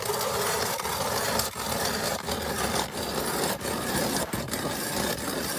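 Hand-cranked ice auger boring through ice: a steady scraping, grinding crunch of the blades cutting, dipping briefly about every two-thirds of a second with each turn of the crank.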